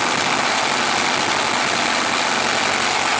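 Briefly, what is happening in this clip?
Sea-Doo 3D's two-stroke engine running steadily at low speed, heard close up in the open engine bay.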